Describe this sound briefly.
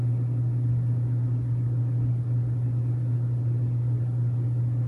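Steady low hum over quiet room noise.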